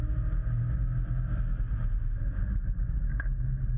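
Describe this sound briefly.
Onboard sound of a Caterham Seven racing car's Ford Sigma four-cylinder engine, run hard on track. It climbs in pitch several times and drops back at each gear change, over heavy wind buffeting on the microphone in the open cockpit.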